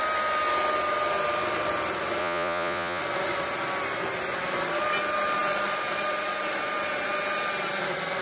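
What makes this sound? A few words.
chainsaw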